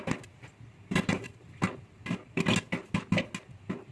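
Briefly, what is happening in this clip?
Popcorn kernels popping in a lidded pot.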